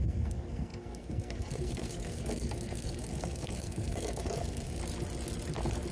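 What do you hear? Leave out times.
Geared hand winder being cranked to wind a rubber-band model airplane motor: a steady whirring with scattered clicks.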